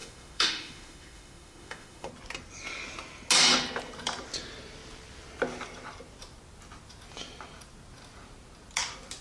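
A metal hand tool clinking and scraping against a lawn mower engine's flywheel brake lever and spring as they are pried at to remove the spring. It gives a few sharp metallic clicks, the loudest about three and a half seconds in.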